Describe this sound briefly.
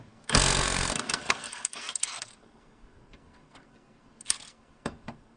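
Cordless impact wrench hammering on a bolt at the rear brake through a long extension.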